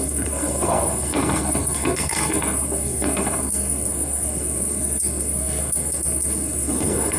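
A steel spoon stirring milk and foxtail millet in an aluminium pot: soft scraping against the pot, then a few sharp metallic clinks, the loudest about five seconds in.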